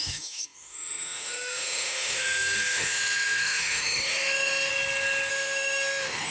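Dremel rotary tool with a cut-off wheel running free at high speed, a steady high whine that comes up to speed about half a second in. About six seconds in it is switched off and winds down, its pitch falling away.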